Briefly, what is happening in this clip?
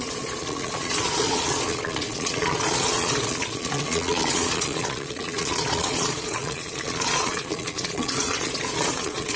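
Water running steadily, as from a kitchen tap, broken by three brief drops to silence.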